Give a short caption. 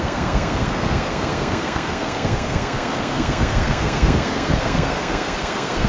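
Baltic Sea surf washing on a wide sandy beach in a steady rush, with wind buffeting the microphone as an uneven low rumble.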